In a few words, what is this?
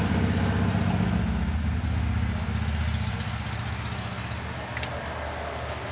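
engine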